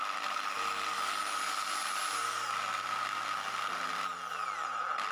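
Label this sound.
electric drill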